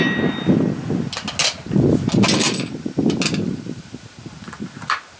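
A steel target rings faintly at the very start, a short metallic ring arriving well after the .308 rifle shot. Then the bolt of a Savage 10FP-LE bolt-action rifle is worked: a run of sharp metallic clicks and clacks, with one more click about five seconds in.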